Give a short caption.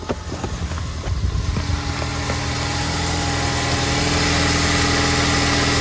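A 2012 Ford Explorer's 2.0-litre EcoBoost four-cylinder engine starts cold and settles into a steady idle.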